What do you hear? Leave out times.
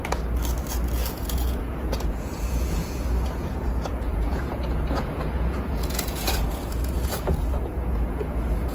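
Paper gable-top milk carton being handled and its spout pried open by hand.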